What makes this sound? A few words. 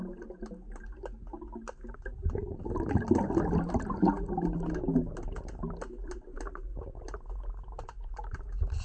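underwater water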